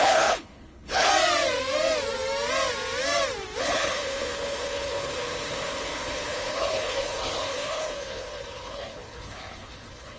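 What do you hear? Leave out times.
Mini X8 180 drone's eight small brushless motors (DYS 1306 3100 kV) and propellers buzzing in flight. The pitch wavers up and down with the throttle.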